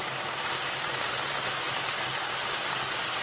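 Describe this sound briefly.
Electric food processor running steadily, chopping green peppers, scotch bonnets and onions: a constant motor hum with a faint high whine.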